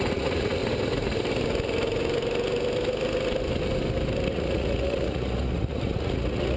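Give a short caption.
Yellow Jacket go-kart's small single-cylinder engine running steadily under way.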